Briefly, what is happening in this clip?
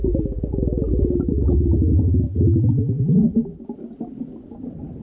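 Muffled underwater sloshing and gurgling of water moving around a submerged camera, with swooping low tones.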